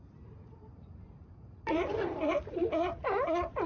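A low, faint background hiss, then about two seconds in California sea lions start barking: a quick run of harsh calls that rise and fall in pitch.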